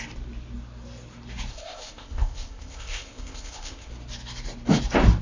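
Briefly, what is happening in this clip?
Caran d'Ache Neocolor II water-soluble wax pastels scribbling on paper: faint, irregular scratchy strokes.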